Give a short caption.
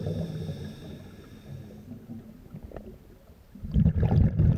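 A scuba diver breathing through a regulator: a short hissing inhale.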